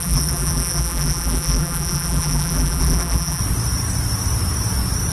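Crickets chirping in a steady, high-pitched chorus over a low, steady rumble.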